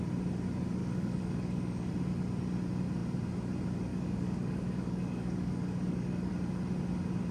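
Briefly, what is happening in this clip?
Piper Comanche 260B's six-cylinder Lycoming piston engine and propeller running steadily in level flight, heard from inside the cabin as a constant low drone.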